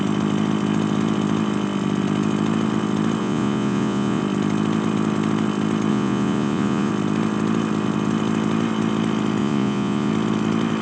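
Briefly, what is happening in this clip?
Tanaka TB33 backpack brush cutter's small two-stroke engine idling steadily.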